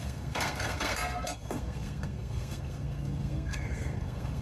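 A quick run of sharp metallic clinks with short ringing tones, metal utensils knocking against cookware, starting about half a second in and over before two seconds, over steady low background noise.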